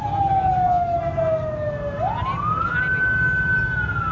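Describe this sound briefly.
Emergency vehicle siren on a slow wail: each cycle rises quickly, holds high for a moment.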